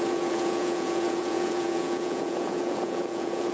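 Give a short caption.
Boat's outboard motor running at a steady cruising speed.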